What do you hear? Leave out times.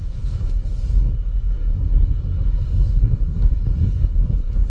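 Cabin sound of a 2023 Volvo XC40 Recharge electric SUV.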